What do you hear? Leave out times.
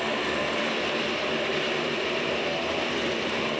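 Several motorcycles running hard as they circle the vertical wooden wall of a wall-of-death drum, their engines blending into one steady, dense drone.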